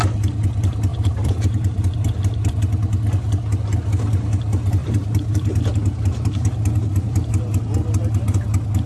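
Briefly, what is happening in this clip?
Boat's Gator-Tail surface-drive mud motor idling steadily, a loud low hum with an even pulse.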